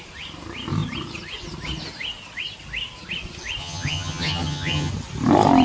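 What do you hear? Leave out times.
Lions growling and snarling as a male lion and a lioness scuffle.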